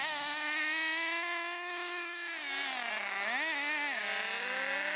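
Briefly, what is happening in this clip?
Small nitro glow engines of RC buggies running with a high-pitched whine, revving up and down again and again as the cars are driven, and dropping back to a steady idle several times. The engines are being warmed up.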